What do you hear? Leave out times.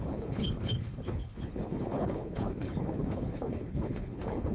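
Narrow-gauge train hauled by a Hunslet steam locomotive running along the line, heard from one of its carriages: a steady rumble and clatter of the wheels on the track, rising and falling in uneven pulses.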